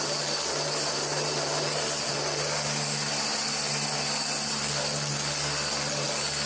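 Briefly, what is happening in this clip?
Dual-action orbital polisher running steadily with a finishing pad on car paint, spreading a paint-protection wax.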